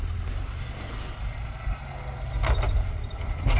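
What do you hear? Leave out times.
A Ford pickup's engine revving hard while its tyres spin and throw snow, with wind rumbling on the microphone.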